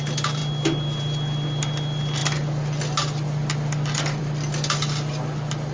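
Quarters being pushed one by one into the coin slot of a coin-operated washing machine, a series of sharp metallic clicks and clinks about two a second, over a steady low hum.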